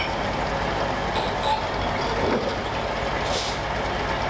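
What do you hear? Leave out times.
Heavy diesel engines running steadily: a Komatsu PC300LC hydraulic excavator's engine working, its note shifting.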